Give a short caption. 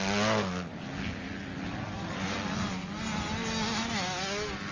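Motocross bikes racing past on a dirt track, several engines revving up and down together as they accelerate and shift.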